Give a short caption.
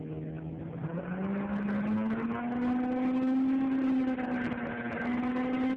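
Drag-racing car engine revving and held at high revs.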